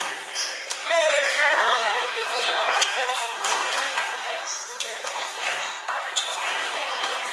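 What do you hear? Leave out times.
Indoor volleyball in a gymnasium: the ball is struck and bounced again and again with sharp, echoing smacks, among players' shouting voices, all with the reverberation of a large hall.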